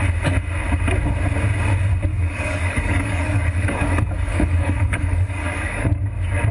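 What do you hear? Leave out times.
Wind buffeting the microphone and water rushing past the hull of a sailboat heeled hard under sail in rough water, a steady heavy rumble with occasional knocks from waves and spray.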